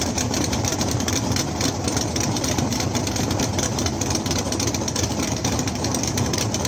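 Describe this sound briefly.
Drag race car engines running loudly at the line.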